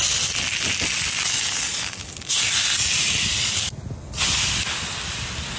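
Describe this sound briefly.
Beef searing in a hot cast-iron grill pan: a loud steady sizzle that breaks off sharply and restarts a couple of times.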